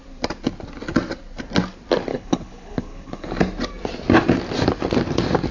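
Utility knife cutting and scraping along packing tape on a cardboard box, with irregular sharp taps and knocks of the knife and hands against the cardboard. A rasping scrape runs through the second half.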